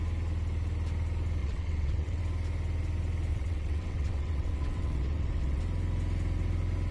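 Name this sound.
vehicle engine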